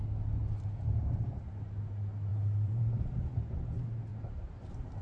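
Road noise inside a car moving at highway speed: a steady low drone of engine and tyres that eases slightly about three and a half seconds in.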